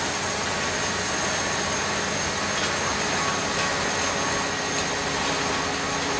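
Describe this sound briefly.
Track-tamping machine running steadily, its machinery giving a constant hum with a thin high whine.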